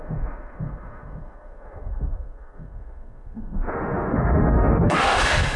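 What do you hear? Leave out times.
Cast net being thrown and hauled from a kayak: water sloshing and splashing, with scattered knocks and rattles of net and gear being handled.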